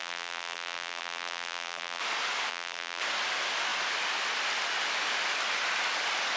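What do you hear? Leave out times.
River rapids.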